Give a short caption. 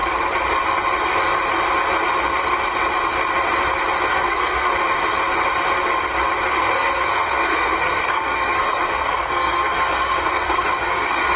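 Light Modified pulling tractor's engine idling steadily, heard close up from on board, with no revving.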